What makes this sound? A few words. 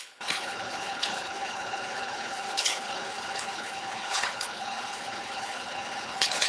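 welding and metal clanks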